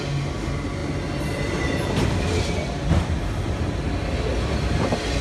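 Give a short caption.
Freight train of autorack cars and boxcars rolling past close by: a loud, steady rumble of steel wheels on the rails, with repeated clacks at the rail joints and some high wheel squeal.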